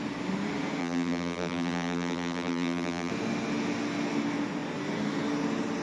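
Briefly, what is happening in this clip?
Scania street-sweeper truck working: its engine and sweeping and suction gear give a steady mechanical drone with a hum that shifts slightly in pitch as it moves across the square.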